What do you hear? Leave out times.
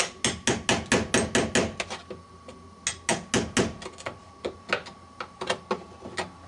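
A hammer tapping a wood chisel into a wooden door jamb, cutting the deadbolt's strike hole lower.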